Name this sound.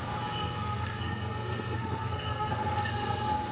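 train horn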